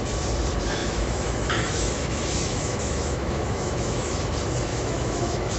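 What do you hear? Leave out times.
A folded paper towel rubbed back and forth over a wooden cutting board, spreading a liquid finish, in faint, uneven rubbing strokes.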